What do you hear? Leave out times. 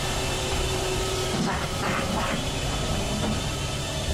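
iRobot Roomba robot vacuum running on a tile floor: a steady hum and hiss from its vacuum motor and brushes.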